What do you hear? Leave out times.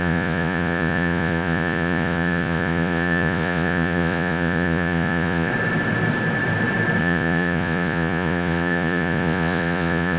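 Steady hum of an ET2M electric train's onboard equipment, heard from inside the carriage while the train stands at a platform: a constant high whine over a low drone.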